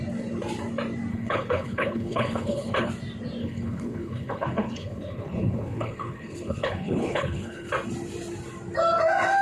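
Bird calls: a run of short chirps and clicks, then one longer, louder wavering call near the end.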